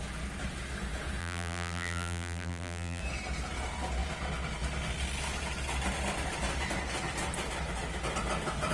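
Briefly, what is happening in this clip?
Loaded coal train's hopper cars rolling slowly past: a steady rumble of wheels on rail with scattered clicks.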